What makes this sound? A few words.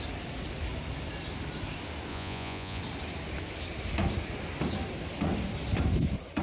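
footsteps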